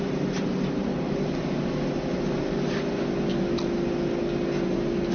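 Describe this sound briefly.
Pneumatic impact wrench hammering on a tie rod end nut in short bursts.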